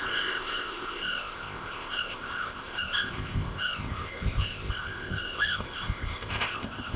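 A flock of geese honking, many short calls overlapping in quick succession, with one louder call about three-quarters of the way through.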